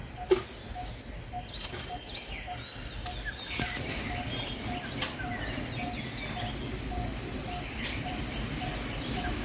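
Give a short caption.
Birds calling in the open.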